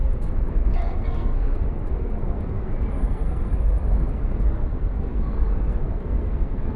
Holiday, Sitting under the bridge, Sunny mild weather, Birds singing, Traffic Sound, Binaural recordings, Zoom H4n+ Soundman OKM II
Taipei City, Taiwan